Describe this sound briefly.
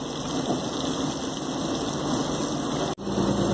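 Marinated fish pieces sizzling as they fry in a pan of hot oil, a steady hiss.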